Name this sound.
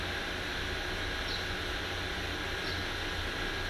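room tone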